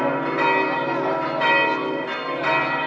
Soundscapes > Urban
Bells in Assisi
I've recorded the bells from the Saint Francis Basilica in Assisi. I've recorded them with a Tascam Dr 40-x and then I've used a denoiser, some eq and mastering. Enjoy DIY.
church, bells, field-recording, Italy